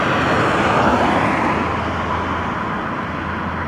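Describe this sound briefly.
GE90 jet engines of a Boeing 777-300ER running at taxi power close by.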